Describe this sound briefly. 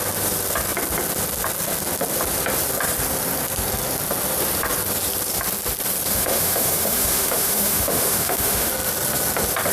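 Chopped food sizzling in a hot frying pan while a wooden spoon stirs and scrapes it, with scattered clicks and taps of the utensil against the pan.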